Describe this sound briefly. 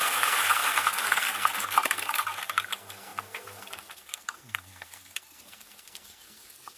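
Peeled walnuts pouring out of the discharge door of a Meltem C-120 walnut peeling machine into a plastic crate.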